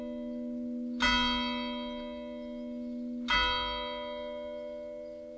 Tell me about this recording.
Standing on the cementery at the LEglise Sainte-Croix church. The sound of the 6pm bells on a warm and mellow windy summer evening. Lieler, Kirche, Glocken, Auf einem Friedhof bei der Kirche Hl.-Kreuz. Das Geräusch der 6-Uhr-Glocken an einem warmen und milden Sommerabend. Lieler, église, cloches, Dans le cimetière de l’église Sainte-Croix. Le carillon de 18h00, un doux soir d’été chaud mais venteux. Project - Klangraum Our - topographic field recordings, sound objects and social ambiences